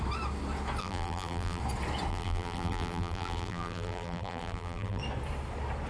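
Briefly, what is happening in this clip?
Shantui crawler bulldozer's diesel engine running steadily under load as it pushes sand.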